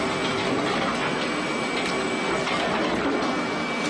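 Industrial shredder running steadily, its hooked cutter discs grinding and crunching animal carcasses, with scattered sharp knocks and a thin steady high whine underneath.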